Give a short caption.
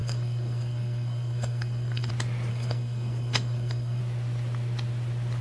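Scattered, irregular sharp plastic-and-metal clicks from a Beyblade Burst top being turned over and handled in the fingers.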